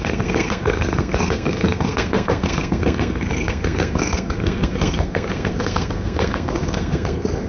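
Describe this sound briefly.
Domestic cat purring steadily while being stroked and scratched.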